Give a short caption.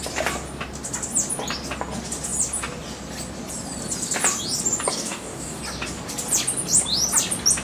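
Hummingbirds and bananaquits at nectar feeders: many short, high, downward-sweeping chirps and squeaks over a low whirr of wings.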